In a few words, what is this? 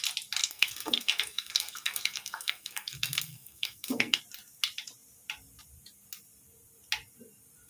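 frying spices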